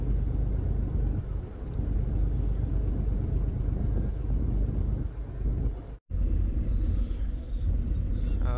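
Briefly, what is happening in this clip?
Steady low rumble of a river passenger launch under way: engine drone mixed with wind and water rushing along the hull.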